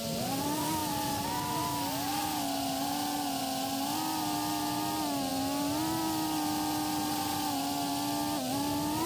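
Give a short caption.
Brushless motors and propellers of a 3-inch FPV quadcopter running in flight, a steady high whine whose pitch dips and swells with the throttle.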